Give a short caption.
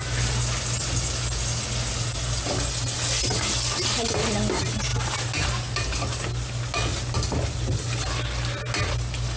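Shredded chicken sizzling in butter in a stainless steel pot.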